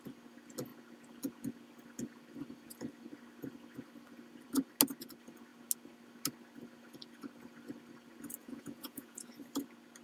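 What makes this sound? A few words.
chisel and file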